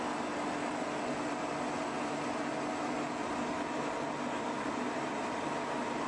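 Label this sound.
machinery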